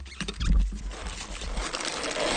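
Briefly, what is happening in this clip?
A cardboard LEGO set box being opened and its plastic bags of parts pulled out.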